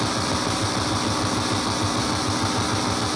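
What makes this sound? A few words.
background hum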